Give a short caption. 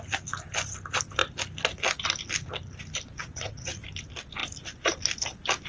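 Close-miked mouth sounds of someone eating braised pork leg.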